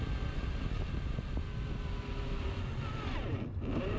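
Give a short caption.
RC4WD Desert Runner 1/10 scale truck's electric motor and drivetrain whining, rising and falling in pitch as the throttle changes, over a steady low rumble.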